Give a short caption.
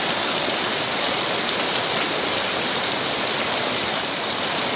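Steady hiss of running water.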